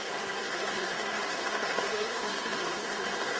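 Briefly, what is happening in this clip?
Small steam engine running steadily under load, driving a generator that powers a bank of lights, with an even, fast mechanical running sound.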